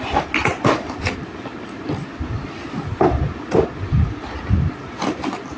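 Cardboard shipping carton being opened and handled: scattered taps, knocks and scrapes of cardboard as a boxed art set is pulled out and set down, the loudest about half a second in and about two and a half seconds in.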